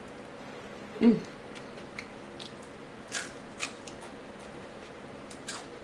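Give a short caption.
Crispy fried crappie being bitten and chewed close to the microphone: scattered short crunches and mouth clicks.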